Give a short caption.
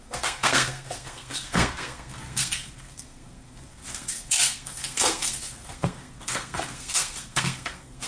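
Hockey trading cards being handled, a string of light clicks and slaps as cards are flicked through and set down.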